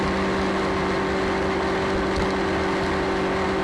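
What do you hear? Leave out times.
Motorcycle engine running steadily at motorway cruising speed, its drone holding one pitch, under a constant rush of wind and road noise.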